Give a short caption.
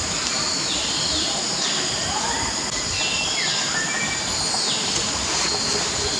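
Tree-canopy ambience: a steady high insect drone.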